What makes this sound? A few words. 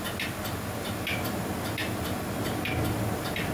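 ticking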